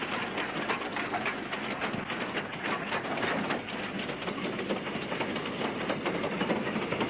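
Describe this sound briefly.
Two South Maitland Railways 10 class steam tank locomotives hauling a coal train past close by: steam exhaust beats mixed with the clatter of wheels and wagons, growing louder as they come near, on an original Super 8 sound-film recording.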